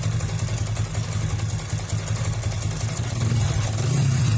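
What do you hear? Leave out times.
Yamaha FZ150i single-cylinder engine running, first at a steady idle.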